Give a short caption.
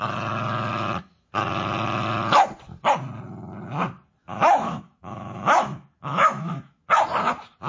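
Small white dog growling in play with a plush toy clamped in its mouth.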